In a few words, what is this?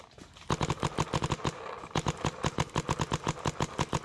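paintball marker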